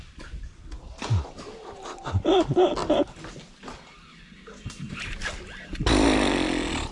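Baitcasting reel buzzing as line runs off its spool for about a second near the end, fading out as it slows.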